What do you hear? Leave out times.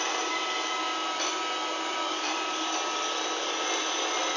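Electric hand mixer with conventional four-blade beaters running steadily on its low speed setting, whipping a thin layer of egg white in a glass bowl.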